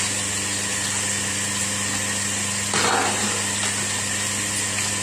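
A metal utensil strikes and scrapes briefly in a wok of boiling noodle soup about three seconds in, over a steady background hum.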